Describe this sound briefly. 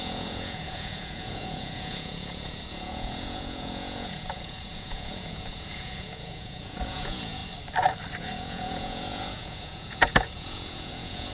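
Dirt bike engine revving up and down as the rider accelerates over rough ground.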